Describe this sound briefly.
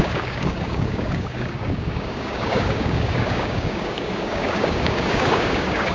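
Choppy lake water lapping and splashing around an open canoe's hull, with occasional irregular splashes. Wind buffets the microphone throughout.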